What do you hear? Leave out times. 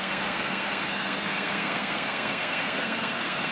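F/A-18 Hornet jet engines running on the flight line: a steady rush with high turbine whine. The whine tones and balance change abruptly several times.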